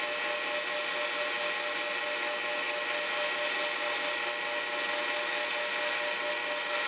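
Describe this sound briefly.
South Bend Model A lathe running while a turning tool cuts down a large hex nut held in the chuck.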